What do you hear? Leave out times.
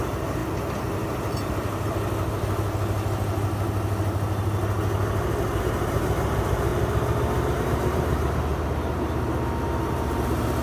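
Alsthom AD24C diesel-electric locomotive's engine running with a steady low drone as it hauls a freight train.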